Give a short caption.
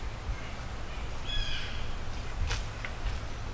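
Crows cawing in short series, with pauses between bursts, over a steady low rumble.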